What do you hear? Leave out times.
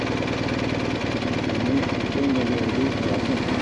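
BMW GS Adventure motorcycle engine idling steadily while the bike stands still.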